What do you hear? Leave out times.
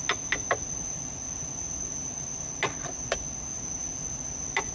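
Scattered sharp knocks from hand work, singly and in small groups.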